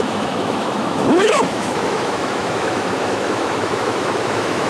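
A camera backpack's zipper pulled open in one short zip about a second in, over the steady rush of a woodland stream.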